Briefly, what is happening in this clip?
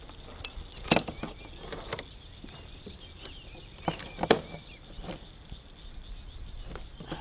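Metal chain fish stringer clinking and clicking in scattered, irregular knocks as a crappie is clipped onto it and hung over the side of the kayak.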